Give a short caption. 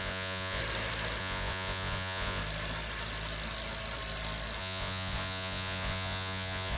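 Massey Ferguson 185 tractor's four-cylinder diesel engine running steadily while the half-tracked tractor works through flooded paddy mud.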